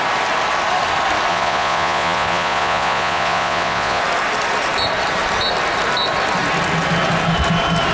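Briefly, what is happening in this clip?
Basketball being dribbled on a hardwood court under a steady din of arena crowd noise.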